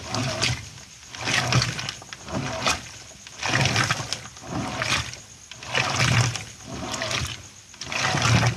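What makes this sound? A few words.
washing machine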